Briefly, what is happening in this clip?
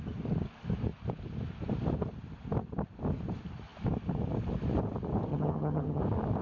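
Storm wind and flood water rushing outdoors, with wind buffeting the microphone.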